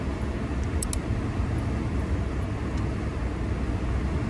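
Road noise inside a moving car on a wet highway: a steady low rumble of tyres and engine. Two quick clicks come about a second in.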